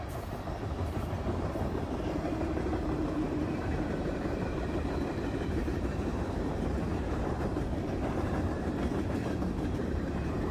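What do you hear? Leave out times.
Freight cars of a passing mixed freight train rolling by at close range.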